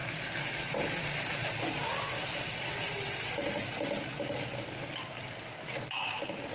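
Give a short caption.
Onion-garlic masala and ground spices frying in oil in a non-stick wok, a steady sizzle.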